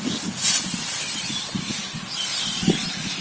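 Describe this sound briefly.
Wind rumbling on the microphone.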